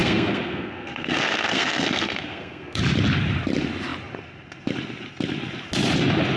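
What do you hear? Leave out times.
Aerial fireworks shells bursting overhead.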